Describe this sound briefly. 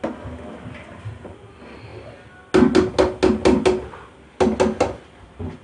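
A metal spoon scraping soaked rice off a steel plate into a pot of boiling broth, with clinks of metal on metal and stirring in the pot.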